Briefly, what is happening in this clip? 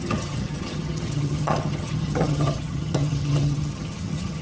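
Chicken pieces sizzling in oil in a nonstick frying pan, stirred with a spatula that clicks and scrapes against the pan.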